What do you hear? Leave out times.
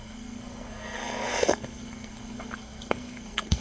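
Close-miked eating of instant cup ramen: two soft slurps of noodles and broth with chewing, and a scattering of small utensil clicks against the cup.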